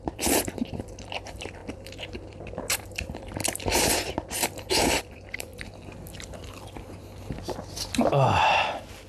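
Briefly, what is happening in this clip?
Close-miked eating of spicy instant ramen noodles: irregular slurps and chewing.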